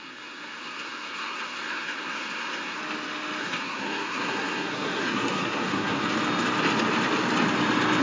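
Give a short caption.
New Holland T6.175 tractor's six-cylinder diesel running under load, driving a New Holland BB940 large square baler, with a steady hum and fine rapid clatter from the working baler.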